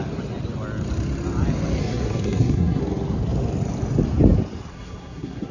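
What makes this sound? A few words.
mini car engine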